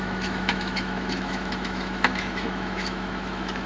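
Komatsu hydraulic excavator's diesel engine running steadily as the machine crawls off a truck bed on its steel tracks, with a few sharp metallic knocks, the loudest about two seconds in.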